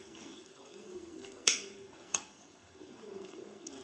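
Three sharp metal clicks of a serving spoon knocking against a steel plate as cooked macaroni is served onto it. The loudest click comes about one and a half seconds in, and a faint low murmur runs underneath.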